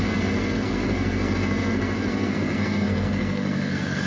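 Freshly rebuilt Mitsubishi Lancer Evolution VIII's turbocharged 4G63 four-cylinder running steadily, heard from inside the cabin. The low end of the sound drops away abruptly about three and a half seconds in.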